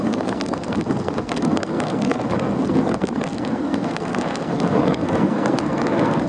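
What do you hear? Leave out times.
Gusty wind blowing across the microphone, a steady low rushing with many small sharp clicks and rattles.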